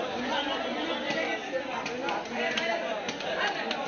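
Several voices chattering, with a few sharp, irregular knocks of a knife blade striking a wooden chopping block as fish is cut.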